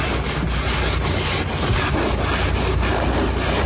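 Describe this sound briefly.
A cloth rag rubbing across the machined metal friction face of a Sachs clutch pressure plate in repeated wiping strokes, cleaning it with brake cleaner.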